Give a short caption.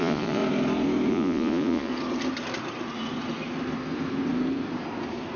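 Motorcycle engines running in street traffic: a steady hum.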